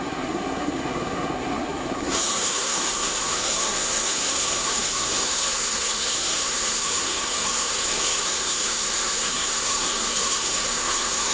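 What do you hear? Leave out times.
Vertical band sawmill running and cutting lengthwise through an old acacia log.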